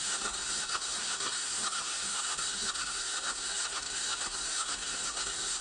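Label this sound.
dumper engine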